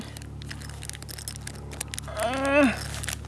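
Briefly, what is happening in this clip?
Rustling and small clicks of a nylon shoulder bag being handled as its strap buckle is worked one-handed.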